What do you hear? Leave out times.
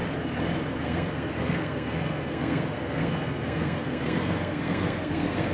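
Crane engine running steadily under load as it hoists a steel dump bed, with a high whine that rises slowly in pitch.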